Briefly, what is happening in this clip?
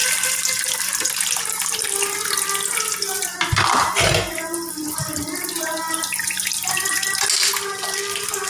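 Kitchen tap running through a spray head into a sink as pans and dishes are rinsed under it. A few sharp knocks of cookware against the sink or other dishes.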